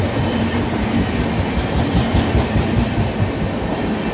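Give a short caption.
Express passenger train coaches passing at speed, their wheels rumbling and clattering over the rail joints.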